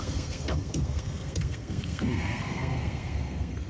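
A landing net holding a rainbow trout is handled on a fiberglass boat floor while the fish is worked free of the mesh, giving a few light knocks and rustles over a low steady rumble.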